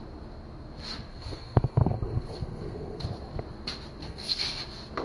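Clatter of bicycle parts and tools being handled during assembly: a quick cluster of knocks about one and a half seconds in, then scattered lighter clicks and a short rustle.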